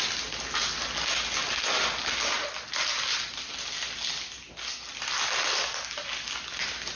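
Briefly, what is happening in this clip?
Plastic packaging of a wine-making kit crinkling and rustling as the packets are handled, unevenly.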